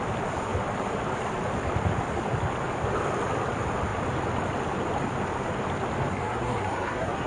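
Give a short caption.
Shallow rocky stream flowing over stones: a faint, steady rush of water.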